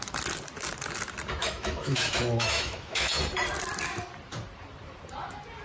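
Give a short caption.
Metal spoon clinking and tapping against a hotpot and dishes: a scattered series of sharp clicks and knocks, with some voices in the background.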